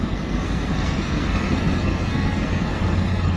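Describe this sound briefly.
Hyundai dump truck's diesel engine running steadily as the truck edges forward with its bed raised, tipping its load of dirt. The rumble is low and even.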